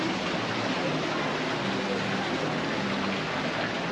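Water falling from a tall sculpted fountain into its pool, a steady splashing rush.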